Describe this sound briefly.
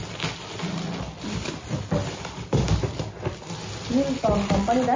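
Gift wrapping paper and cardboard boxes being handled and torn open: rustling and crinkling with scattered sharp taps and clicks.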